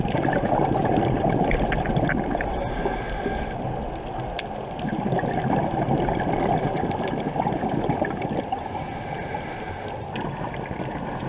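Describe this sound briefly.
Underwater water noise around a scuba diver.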